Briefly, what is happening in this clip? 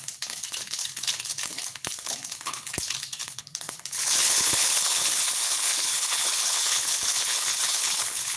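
Tempering in hot oil in a kadai: sharp crackling pops of seeds spluttering.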